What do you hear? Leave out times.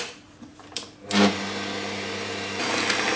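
A few knocks and clicks.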